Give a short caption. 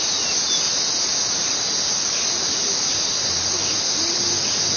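Steady high-pitched chorus of crickets or cicadas in forest, with a few faint short bird chirps over it.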